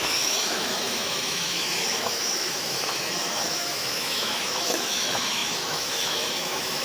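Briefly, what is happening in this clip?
Samsung canister vacuum cleaner switched on and running steadily on its newly fitted motor, a loud, even rushing of air: the test run after the motor replacement.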